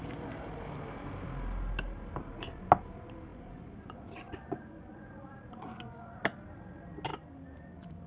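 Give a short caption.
Metal utensil stirring mashed banana and flour in a glass bowl: soft squishing scrapes, broken by several sharp clinks of metal against the glass.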